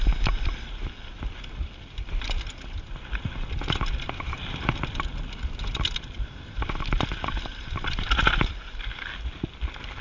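Mountain bike rolling fast down a loose gravel dirt trail: tyres crunching over stones and the bike rattling and clicking over bumps, over a steady low rumble of rushing air.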